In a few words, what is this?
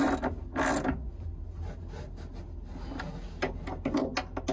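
ratchet wrench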